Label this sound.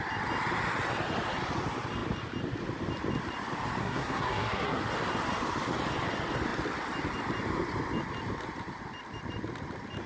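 electric unicycle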